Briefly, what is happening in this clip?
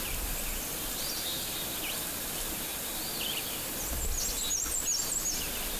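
Lakeside outdoor ambience: several songbirds giving short chirps and calls throughout, over a low gusting rumble.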